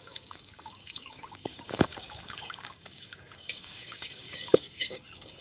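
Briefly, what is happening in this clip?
Water pouring and dripping out of a woven-bamboo fish trap as it is lifted out of a shallow pond, with three sharp knocks from the trap being handled.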